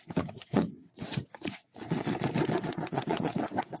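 Cardboard scraping and knocking as hobby boxes are slid out of a cardboard shipping case: a few short scrapes and knocks, then about two seconds of steady rough scraping near the end.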